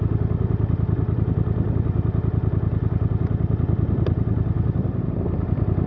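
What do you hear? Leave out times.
Snowmobile engine coming off the throttle.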